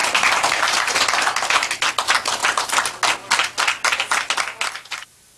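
Audience applauding, a dense stretch of clapping that cuts off abruptly about five seconds in.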